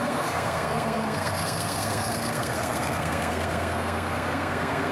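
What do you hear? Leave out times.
Engine and exhaust of a customised mid-1950s Chevrolet two-door sedan running as the car pulls out and drives past.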